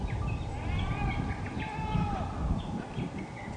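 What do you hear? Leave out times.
Small birds chirping repeatedly over outdoor background noise.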